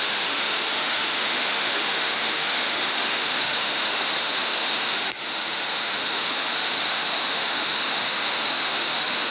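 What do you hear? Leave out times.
White water rushing steadily over a river weir and churning in the stopper below it, with a few brief clicks where the footage cuts.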